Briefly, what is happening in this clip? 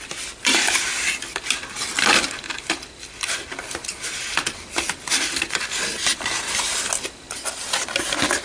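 Hands scraping, prying and rustling at the flaps of a kraft cardboard box while opening it, with irregular scratches, clicks and short tearing sounds.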